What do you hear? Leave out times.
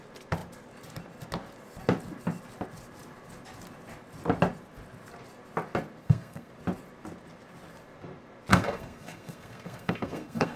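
Wooden rolling pin rolling out dough on a stainless steel counter, with irregular knocks and clacks of the pin and hands against the metal.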